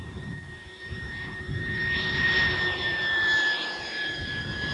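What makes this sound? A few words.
jet aircraft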